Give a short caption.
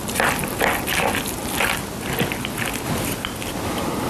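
Wet, sticky squelching and clicking of chopsticks tossing sauce-coated somen noodles and sea snail salad in a bowl.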